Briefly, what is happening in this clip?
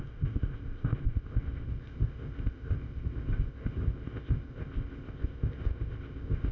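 Wind buffeting a GoPro Hero 3's microphone as it rides along on horseback: a steady, uneven low rumble.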